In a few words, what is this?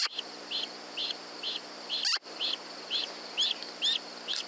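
chirping calls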